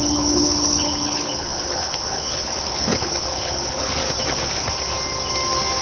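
A steady, high-pitched insect chorus, with a soft knock about three seconds in.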